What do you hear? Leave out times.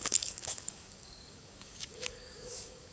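Small paper fire crackling, with charred, curled sheets crinkling as they burn.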